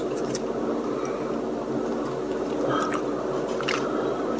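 A plastic ketchup packet crinkling and clicking as it is squeezed over fries, then soft chewing, over a steady low hum.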